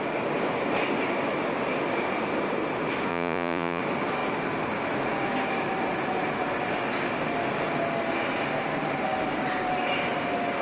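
Moscow Metro 81-760/761 'Oka' subway train running through a tunnel, heard from inside the car: a steady rumble of wheels and running gear. In the second half a faint whine slowly falls in pitch as the train slows on its approach to the station.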